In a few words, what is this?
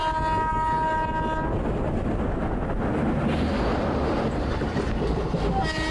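train horn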